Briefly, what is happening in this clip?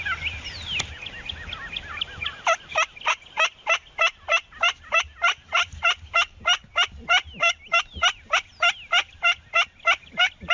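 Wild turkey yelping.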